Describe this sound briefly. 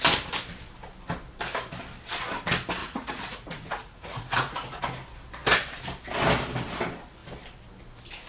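Trading cards being handled and sorted by hand: irregular clicks, slaps and rustles of card stock.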